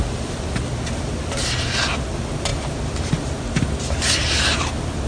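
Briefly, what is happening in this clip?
Silicone spatula stirring dry flour and cocoa powder in a glass bowl.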